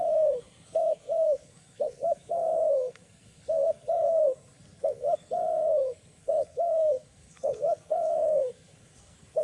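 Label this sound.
dove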